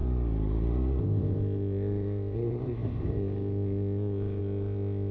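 Kawasaki ZX-6R 636 inline-four sport bike engine and exhaust accelerating under the rider. The revs climb for about three seconds, drop sharply at an upshift, then build steadily again.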